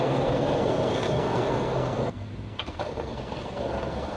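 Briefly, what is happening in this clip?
Skateboard wheels rolling over concrete and brick paving, with a few sharp clacks of the board.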